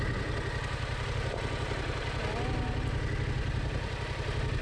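Motorcycle engine running steadily, with an even low pulsing beat and no revving.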